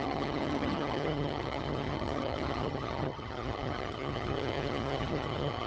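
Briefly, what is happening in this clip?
Electric suburban local train running steadily, its wheels clattering over the track.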